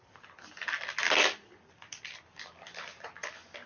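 Clear plastic packaging bag crinkling as it is opened by hand, with one louder rustle about a second in and lighter crackles after.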